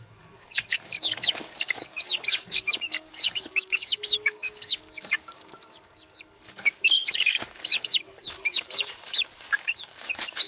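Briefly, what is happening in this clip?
Chickens dust-bathing in a dish of feed crumbles: wings flapping and feet scratching, scattering the feed, in three bursts of rattling, with soft clucking from the birds.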